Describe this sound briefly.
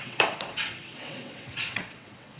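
Indian ringneck parakeet tapping its beak against a mirror and the wooden board: irregular sharp clicks and taps.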